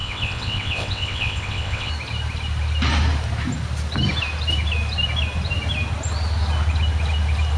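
A songbird singing: three phrases of short, quickly repeated high chirps, each about two seconds long, over a low steady rumble. About two and a half seconds in there is a brief rustle, and a faint click follows a second later.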